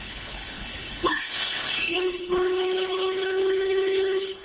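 Steam locomotive's whistle: a short toot about a second in, then a long steady blast lasting about two and a half seconds, over a steady hiss of steam.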